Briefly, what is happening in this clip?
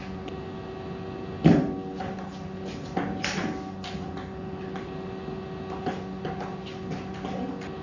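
Table tennis ball clicking back and forth off paddles and table in quick rallies. A few much sharper, louder hits stand out.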